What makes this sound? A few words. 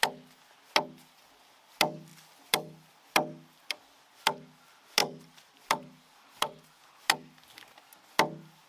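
wood chopping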